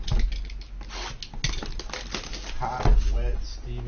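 Cardboard trading-card hobby boxes being handled on a table, with scraping and rustling and a sharp knock about three seconds in as a box is set down. A brief murmured voice around the knock.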